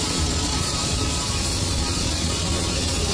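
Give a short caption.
Garib Rath Express passenger coaches rolling slowly into the platform on arrival, with a steady rumble from the wheels.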